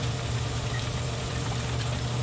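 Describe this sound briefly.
Tractor engine running steadily while pulling a row-crop planter across the field, heard up close as a constant low hum.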